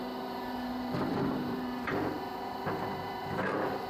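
Metal clanks and knocks from handling the steel bar and plates of a camellia-seed oil press, the loudest knock about three and a half seconds in, over a steady hum that stops about halfway.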